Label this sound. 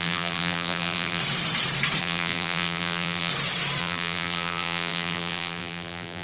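bathtub faucet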